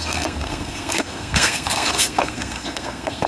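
Footsteps on concrete and light knocks and clicks from handling the tiller: about eight short, scattered sounds. No engine is running yet.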